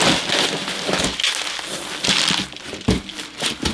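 Bubble wrap crinkling as a bubble-wrapped hardcover book is lifted out of a cardboard shipping box, with two sharp knocks near the end.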